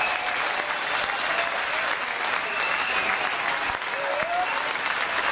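Large concert audience clapping and cheering.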